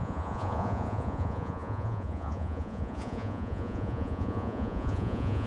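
Steady outdoor background noise: a low rumble with a faint hiss over it.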